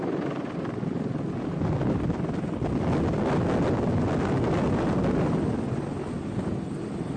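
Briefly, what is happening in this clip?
CH-53E Super Stallion heavy-lift helicopter hovering low overhead: dense, continuous rotor and turbine noise, with rotor downwash blowing across the microphone.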